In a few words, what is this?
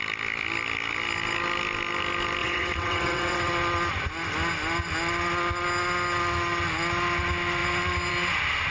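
ATV engine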